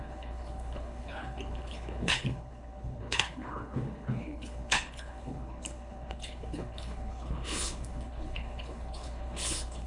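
Close-up eating sounds: chewing with wet mouth clicks and several short slurps of black-bean-sauce noodles, coming irregularly every second or two.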